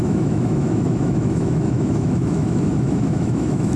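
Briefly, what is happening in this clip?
Steady low roar inside the cabin of an Airbus A340-300 in flight, from its CFM56 turbofan engines and the air rushing past the fuselage, heard at a window seat over the wing. A faint, thin high whine runs through it.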